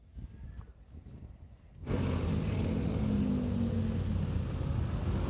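Motorcycle engine catching about one and a half seconds in after a low rumble, then running steadily and loudly.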